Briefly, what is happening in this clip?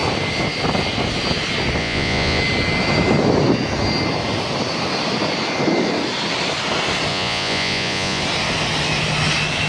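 Aircraft engines running: a steady rumble with a constant high whine.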